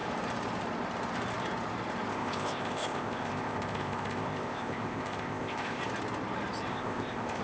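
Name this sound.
bus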